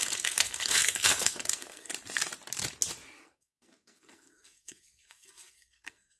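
Foil wrapper of a Pokémon trading card booster pack being torn open and crinkled, a dense crackling for about three and a half seconds, then only a few faint rustles and ticks.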